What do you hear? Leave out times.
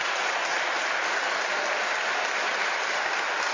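Audience applauding.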